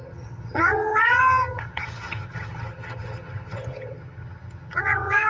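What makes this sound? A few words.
cat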